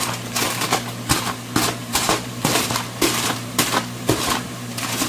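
Aluminium foil crinkling and a wooden spatula clicking and scraping as cooked ham and bacon pieces are pushed off the foil into a nonstick frying pan: an irregular string of short clicks and rustles.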